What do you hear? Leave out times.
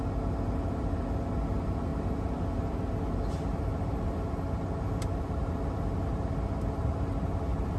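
Semi-truck cruising at highway speed, heard from inside the cab: a steady low engine drone with road noise.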